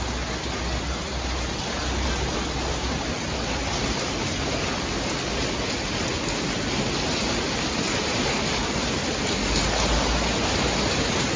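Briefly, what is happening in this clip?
Steady rain falling outdoors, an even hiss of drops.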